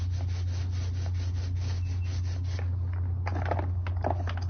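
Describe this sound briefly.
Small paint roller rubbing over rough cinder block in quick repeated strokes as it applies paint, faint against a steady low hum.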